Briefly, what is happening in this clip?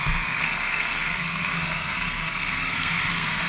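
Motorcycle ride heard from a camera on the bike: the engine running under wind rushing over the microphone, growing steadily louder as the bike gathers speed on the open road. Several short, sharp thumps break in along the way.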